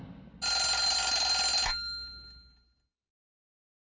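Bedside alarm clock bell ringing loudly for just over a second, then cut off sharply, its ring fading out.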